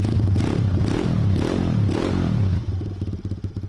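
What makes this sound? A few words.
motorcycle engine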